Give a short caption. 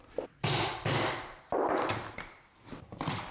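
Baseboard being pried off a drywall wall.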